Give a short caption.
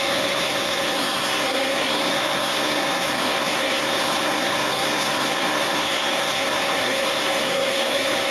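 Daewoo DNB-130R CNC horizontal boring mill running as its headstock travels up the column: a steady mechanical hum with a constant whine that holds the same level throughout.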